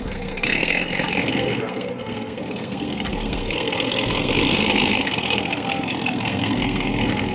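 A car's engine and exhaust running as the car pulls away, with a broad rush of noise coming in about half a second in and the sound swelling toward the middle.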